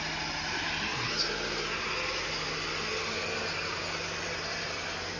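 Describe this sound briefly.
Diesel engines of an Escorts Digmax backhoe loader and a farm tractor running together as the loader works, with a steady low drone.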